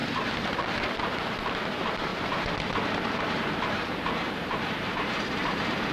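Steady machinery noise from a construction site, with a faint regular squeak about twice a second and a cluster of sharp knocks about two seconds in.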